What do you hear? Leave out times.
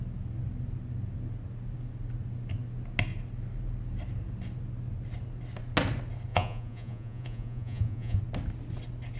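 Small clicks, taps and light scrapes of a precision screwdriver and tiny parts against an opened iPhone 8 Plus during disassembly. They come irregularly.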